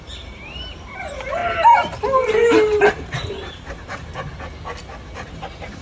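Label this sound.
dog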